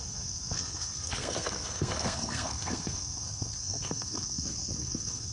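Scattered light knocks and taps, with two sharper knocks about two seconds in and near the end, over a steady high insect drone.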